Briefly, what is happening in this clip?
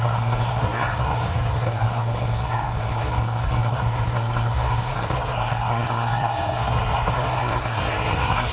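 Engines of several combine harvesters running steadily under load as the machines push against each other, a heavy low drone, with crowd voices calling out over it.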